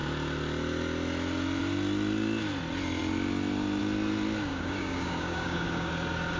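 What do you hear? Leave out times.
Motorcycle engine running under way, its note mostly steady.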